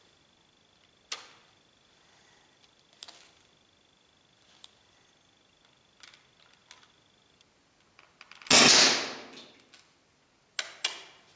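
Umarex T4E HDS68 CO2-powered paintball marker fired once about eight and a half seconds in: a sharp pop that dies away over about a second. A few faint clicks come before it, and two sharper clicks follow shortly before the end.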